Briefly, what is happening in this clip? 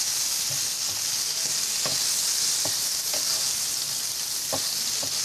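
Whole green chillies frying in hot oil in a nonstick frying pan, a steady sizzle, with a spatula stirring them and knocking against the pan several times.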